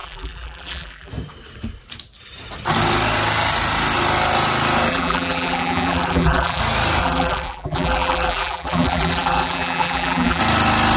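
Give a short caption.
Cordless battery-powered electric fillet knife running as it cuts through a fish, its reciprocating serrated blades buzzing with a steady whine. It runs in three long stretches.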